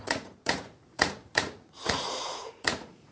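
Manual typewriter being typed on slowly, with about nine sharp key strikes at an uneven hunt-and-peck pace and a short rasp a little past the middle.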